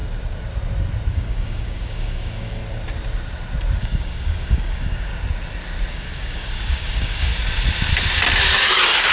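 Steady wind rumble on the microphone. About eight and a half seconds in, a loud rushing hiss swells and fades as the Traxxas 4-Tec 3.0 RC car goes past at speed on its 2S run.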